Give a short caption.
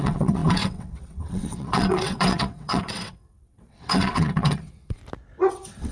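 A dog barking repeatedly in short, sharp barks.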